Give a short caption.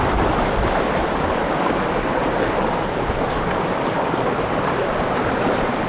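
Creek water rushing steadily past.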